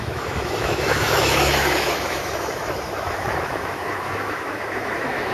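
Vehicle noise: a low engine hum with road and wind noise, swelling about one and a half seconds in and cutting off abruptly near the end.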